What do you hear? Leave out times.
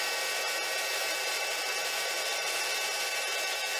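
Mini heat gun blowing hot air in a steady rush with a constant fan whine, shrinking heat-shrink tubing over a crimped wire terminal.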